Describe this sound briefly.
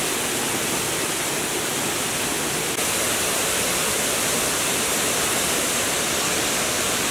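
Waterfall cascading over rock ledges in full flow after heavy rain: a steady rush of white water.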